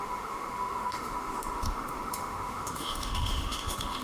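Thick bael fruit pulp and water being poured into a small plastic strainer and dripping through into a bowl, faint and soft, with one small click about a second in.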